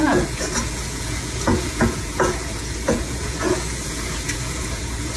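Food sizzling steadily as it fries in a nonstick pan while a wooden spatula stirs it, with several sharp taps of the spatula against the pan about one and a half to three seconds in.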